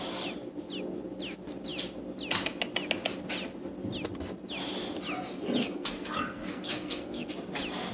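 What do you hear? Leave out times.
Baby robins giving short, thin peeps scattered through, over soft clicks and rustling from the feeding syringe and towel being handled.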